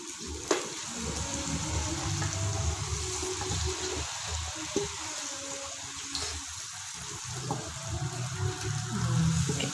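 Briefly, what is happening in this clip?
Marinated chicken pieces sizzling as they fry in hot oil and masala in a non-stick kadai, stirred with a spatula, with scattered scraping clicks.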